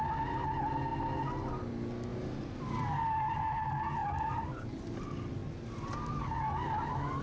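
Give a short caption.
Car engine running steadily under repeated tyre squeals, heard from inside the cabin.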